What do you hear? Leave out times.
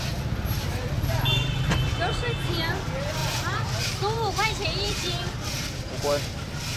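Busy street ambience: a steady low traffic rumble with scattered voices around.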